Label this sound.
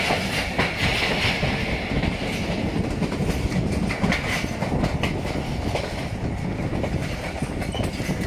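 train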